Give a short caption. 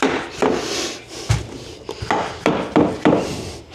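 Hardwood floorboards being hammered into place with a flooring nailer.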